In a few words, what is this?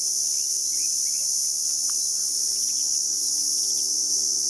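insects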